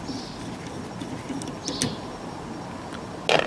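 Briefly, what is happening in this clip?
Steel 14 mm combination spanners clinking and tapping against the locked top nuts on a rear shock absorber's piston rod as the nuts are broken loose and the top nut is taken off.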